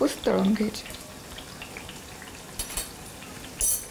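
Chakalis deep-frying in oil in a steel pan on low to medium heat: a soft, steady sizzle of bubbling oil, with a short sharp click just before the end.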